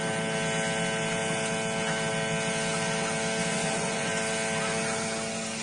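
Steady machine hum with an even hiss of air over it: a compressor running while a gravity-feed spray gun sprays paint.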